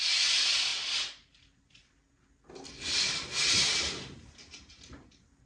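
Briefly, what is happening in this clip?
Household handling noises.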